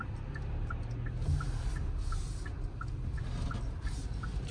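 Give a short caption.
Inside a moving Hyundai: a steady low rumble of road and engine noise.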